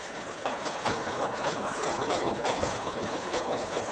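Crowd noise echoing in a hall, with a string of sharp knocks and thumps at uneven spacing, a few each second, from the wrestling ring.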